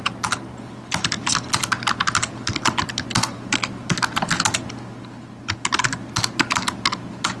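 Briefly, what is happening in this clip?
Typing on a computer keyboard: quick runs of keystrokes with short pauses between them.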